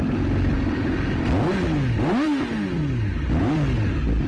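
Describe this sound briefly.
Yamaha R6 inline-four with an Akrapovič titanium exhaust, revved repeatedly in short blips that rise and fall quickly.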